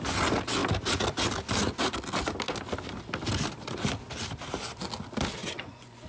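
A tied takeout bag being pulled open and handled, its plastic crinkling and rustling in quick, irregular rustles that ease off about five and a half seconds in.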